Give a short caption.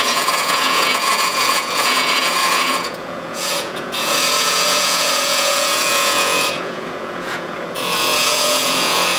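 Woodturning on a JET lathe: gouges cutting a spinning wooden blank, a rough scraping hiss with chips flying.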